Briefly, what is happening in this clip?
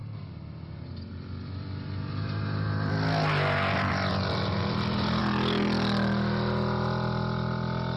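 Two 300 hp off-road buggies with Audi ABZ 4.2-litre V8 engines racing at full throttle toward and past the microphone.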